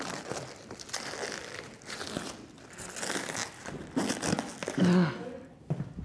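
White protective car cover crinkling and rustling as it is pulled off the car's roof and bunched up by hand, with a short vocal sound about four and a half seconds in.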